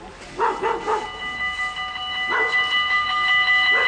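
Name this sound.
crossing bell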